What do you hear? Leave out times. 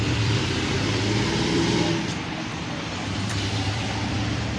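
Road traffic.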